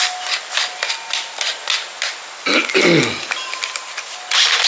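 Rapid sharp clicks, about three a second, from a drill's keyless chuck being tightened onto a spot-weld cutter bit. A brief falling tone about three seconds in, and high chirps near the end.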